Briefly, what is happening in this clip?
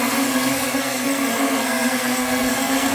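Octocopter's eight 2820 brushless motors and propellers humming steadily in flight, heard close up from the craft's own camera.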